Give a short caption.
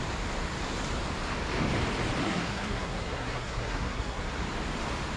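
Turbulent whitewater rushing out below a dam spillway: a steady, unbroken rush of churning water.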